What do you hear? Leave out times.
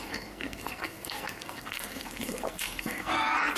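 Noodles slurped up from a bowl of soup in a dozen or so noisy gulps.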